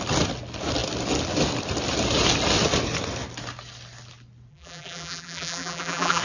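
Packaging crinkling and rustling as purchased items are unwrapped and handled, for about four seconds, then briefly pausing before it starts again near the end.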